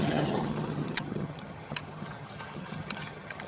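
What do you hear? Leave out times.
Outdoor ski-slope ambience.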